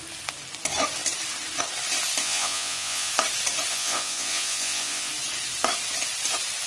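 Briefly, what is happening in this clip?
Chopped vegetables sizzling in oil in a metal kadai as a metal spatula stirs them, with a steady hiss and scattered sharp clicks of the spatula knocking and scraping against the pan.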